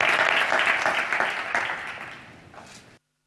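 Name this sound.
applause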